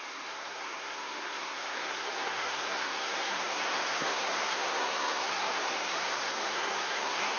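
Mountain river rushing at a ford: a steady, dense noise of running water that grows louder over the first few seconds, then holds.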